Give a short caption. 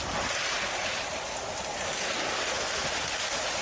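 Storm-felled leafy branches being chopped, dragged and swept: scattered sharp strikes and rustling of leaves.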